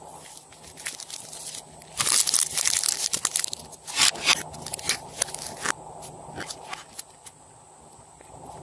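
Plastic zip bag crinkling and rustling as soft pink clay is squeezed and pulled out of it, in two busy bursts of about a second and a half each.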